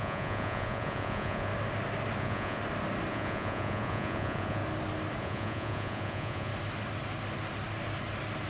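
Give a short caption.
Heavy log loader's diesel engine and hydraulics running steadily, driving a large circular slasher saw (Kodiak blade).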